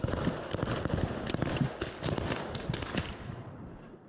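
Rapid, irregular small-arms gunfire, many sharp shots close together, thinning out and getting quieter toward the end.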